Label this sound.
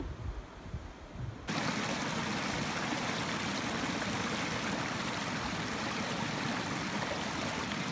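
stream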